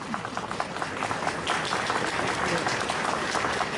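Crowd applauding: many hands clapping at once, growing fuller about one and a half seconds in.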